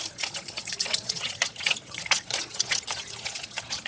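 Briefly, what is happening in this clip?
A small fountain's water jet falling back into its shallow basin, a steady, busy spatter of splashing drops.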